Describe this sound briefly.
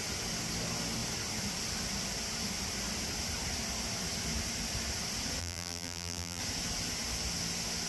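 Steady background noise: an even hiss with a faint low hum underneath and no distinct sounds standing out.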